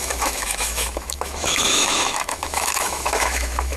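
A clear plastic blister pack being peeled open and handled, its card backing tearing away, with irregular crinkling and small plastic clicks and crackles throughout.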